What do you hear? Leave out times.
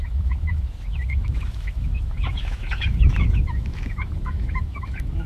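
A flock of young Ross broiler chickens cheeping, many short high calls overlapping.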